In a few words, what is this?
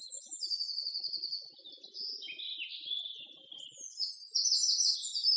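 bird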